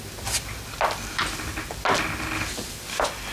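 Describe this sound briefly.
A few sharp, separate taps and knocks.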